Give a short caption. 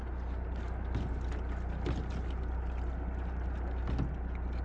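Boat engine running steadily with a low hum, with scattered knocks and clicks.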